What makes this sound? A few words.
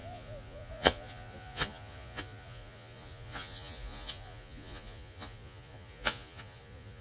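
engine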